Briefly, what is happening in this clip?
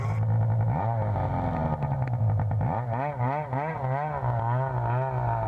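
Polaris two-stroke snowmobile engine revving hard and easing off over and over as the sled carves turns in the snow, its pitch sweeping up and falling back each time.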